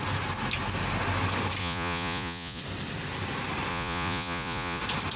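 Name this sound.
water splashing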